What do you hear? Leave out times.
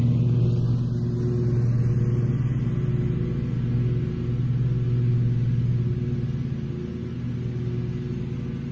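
Bob-Cat XRZ Pro RS zero-turn mower's engine running steadily at mowing speed. It grows a little fainter as the mower moves off.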